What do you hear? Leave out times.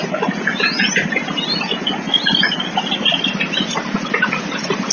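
Outdoor birdsong over a steady, high-pitched insect drone.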